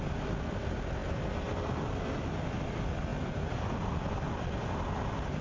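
2016 Yamaha YZF-R1M's crossplane inline-four engine running at a steady cruise, mixed with steady wind noise from riding.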